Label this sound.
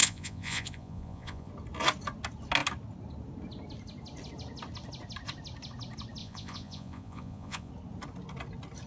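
tiller handle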